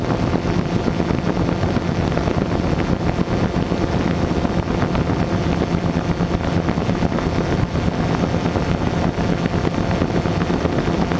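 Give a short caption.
FPV quadcopter drone's electric motors and propellers running steadily, an even hum with no change in pitch, picked up by the drone's own camera.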